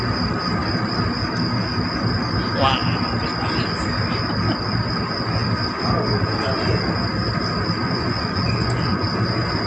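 Steady background drone: a low hum with a continuous high-pitched trill held on one pitch above it. A brief faint sound comes about two and a half seconds in.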